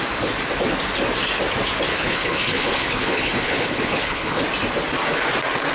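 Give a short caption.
Steady rain falling, a constant hiss dotted with fine drop ticks.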